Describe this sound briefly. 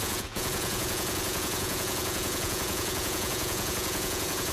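RPK light machine gun (7.62×39 mm) firing full-automatic.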